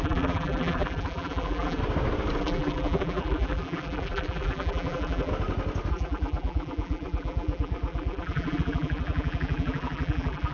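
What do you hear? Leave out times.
Royal Enfield Bullet 500 EFI's single-cylinder engine running as the motorcycle is ridden, with an even beat of separate firing strokes throughout.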